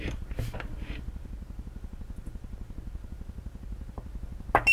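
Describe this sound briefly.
BIFRC portable battery spot welder beeping.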